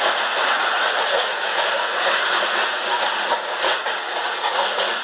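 Tractor-towed seed drill running over rough ground: a loud, steady mechanical rattle and clatter of the steel frame and tines, mixed with the tractor's running noise.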